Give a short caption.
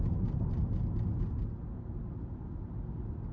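Interior noise of a Mitsubishi Xpander cruising at highway speed: steady tyre and road rumble with a faint engine drone.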